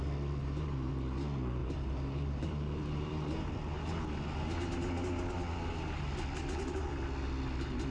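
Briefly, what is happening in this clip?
Honda CR500 two-stroke single-cylinder motocross engine running hard close to the microphone, its pitch rising and falling as the throttle is worked over the ride.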